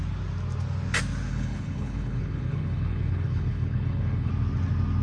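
An engine idling steadily, with a single sharp click about a second in.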